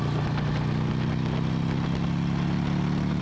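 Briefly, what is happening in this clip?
Motorcycle engine running on the move, its revs climbing and dropping again and again as the rider accelerates and eases off through the bends.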